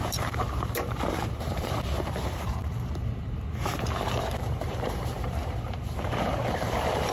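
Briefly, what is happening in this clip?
Nylon chest waders rustling and crinkling in bursts as they are handled and pulled on.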